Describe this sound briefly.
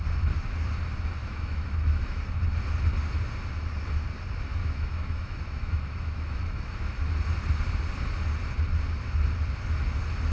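Motorcycle riding at road speed, heard from a camera on the bike.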